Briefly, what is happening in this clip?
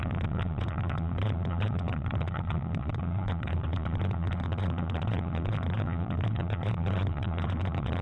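Steady loud rumble of wind and trail vibration picked up by a handlebar-mounted action camera on a mountain bike rolling along a dirt trail, with constant small rattling knocks.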